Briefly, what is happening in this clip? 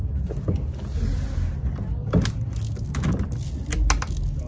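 A plastic engine undercover is being handled and pressed into place under a car, rustling and rubbing against the body.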